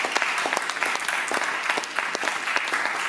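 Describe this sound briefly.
Audience and panelists applauding: many people clapping steadily.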